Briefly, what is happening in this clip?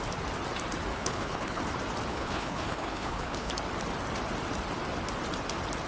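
Steady rain hiss with many scattered, irregular drop ticks, even in level throughout.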